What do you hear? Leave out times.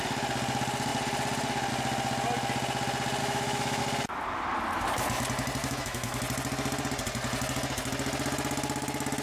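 Excelsior Manxman 350cc single-cylinder four-stroke motorcycle engine running stationary through a new handbent header pipe and chrome silencer, a steady single-cylinder exhaust beat.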